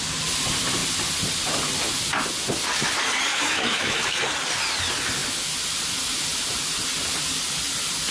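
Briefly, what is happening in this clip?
Cordless drill boring holes through aluminum sheet, the bit squealing with a high, wavering pitch in several runs broken by short pauses.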